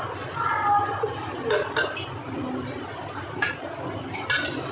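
A few light metal clinks from a steel oil pot handled against an aluminium pan as oil is poured in. Behind them runs a steady high-pitched insect-like trill.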